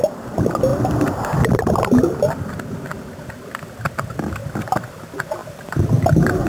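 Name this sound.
water sloshing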